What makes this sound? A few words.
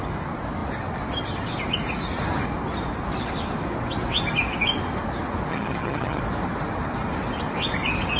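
bird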